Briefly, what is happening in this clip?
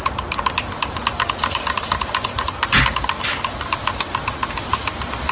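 Wooden craft stick stirring two-part clear casting resin in a plastic cup, clicking and scraping against the cup wall in quick, regular strokes.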